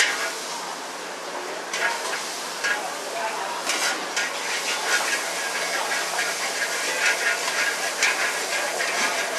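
Flat rice noodles (char koay teow) frying in a hot wok: a steady sizzle, with repeated scraping and clanks of a metal spatula against the wok as they are tossed, more often from about two seconds in.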